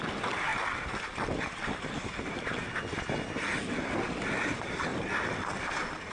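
Water splashing and sloshing around a car that is sinking after breaking through into water, with wind noise on the microphone and a few scattered knocks.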